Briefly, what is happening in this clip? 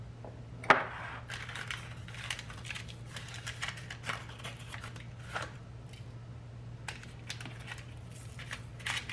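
Metal spoon clinking and tapping against a glass spice jar and a metal sheet pan: scattered light clinks and clicks.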